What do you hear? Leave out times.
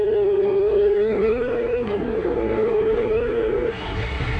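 600-class superbike engine at high revs under full throttle.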